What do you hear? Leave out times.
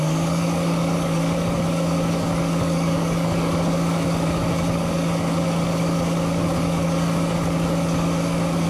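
Diesel engine of a heavy earthmoving machine running steadily under load.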